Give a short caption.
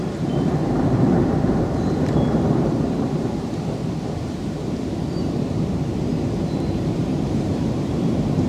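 Thunder rumbling.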